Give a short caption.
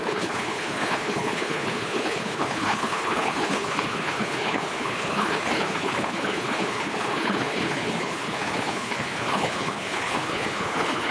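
Train running along the track: a steady rumble of wheels on rail with the clickety-clack of rail joints.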